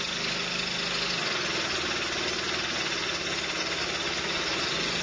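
V-Tex texture sprayer's engine running steadily, driving the hose pump on a test run to check for suction at the inlet after a new fluid tube has been fitted.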